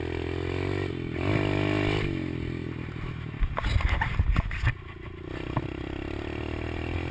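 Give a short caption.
Kawasaki KLX110 pit bike's small four-stroke single-cylinder engine being ridden along a dirt trail, its pitch rising and falling as the throttle opens and closes.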